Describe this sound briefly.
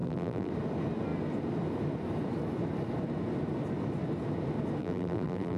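Cabin noise of a Boeing 737-800 in the climb after takeoff, heard from a window seat by the wing: the steady, deep rumble of its CFM56-7B engines and rushing airflow, holding an even level throughout.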